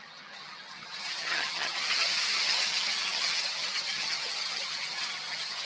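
Steady rushing hiss of outdoor background noise that swells about half a second in and stays up, over a faint low hum.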